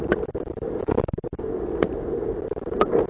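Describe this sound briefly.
Rushing river rapids heard through a submerged camera: a steady, muffled, dull rush of water, dotted with frequent sharp clicks and knocks.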